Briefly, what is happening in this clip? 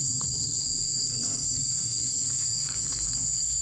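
Steady high-pitched chorus of forest insects: several shrill tones held without a break.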